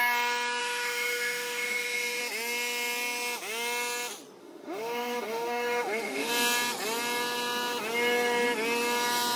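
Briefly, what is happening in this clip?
A small high-revving gas engine, throttled up and down again and again.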